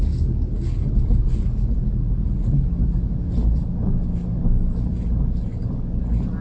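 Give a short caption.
Outdoor ambience dominated by a steady low rumble, with faint scattered rustling.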